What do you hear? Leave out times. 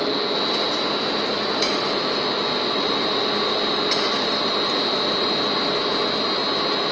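Plastic kneader and pelletizer line running.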